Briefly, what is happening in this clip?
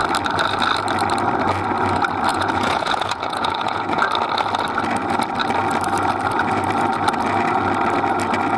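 A small vehicle engine running steadily at an even pace, with no speech over it.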